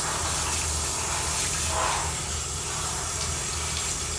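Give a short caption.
Water spraying from a handheld shower head onto a cat's wet fur, a steady hiss of running water.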